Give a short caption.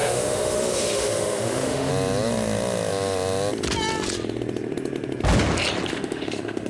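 Chainsaw running and revving, its pitch wavering up and down.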